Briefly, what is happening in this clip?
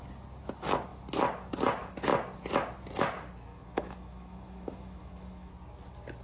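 Kitchen knife slicing a red onion on a plastic cutting board.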